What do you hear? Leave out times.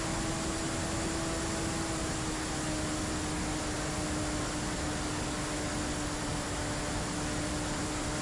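Electric motor and propeller of a Freewing P-51D radio-control warbird in cruise flight, heard from a camera on the airframe: a steady, droning propeller hum over heavy airflow hiss.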